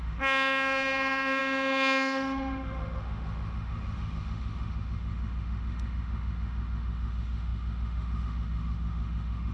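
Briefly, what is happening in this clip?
TasRail DQ-class diesel locomotive 2009 approaching with a cement train, its engine running with a steady low drone that grows louder as it nears.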